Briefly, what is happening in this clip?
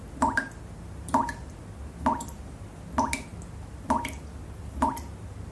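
Dripping tap.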